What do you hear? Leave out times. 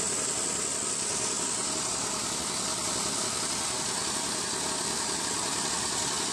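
Fiat 480 tractor's diesel engine running steadily under load, driving a tube-well water pump through its PTO shaft, line shaft and belt pulleys.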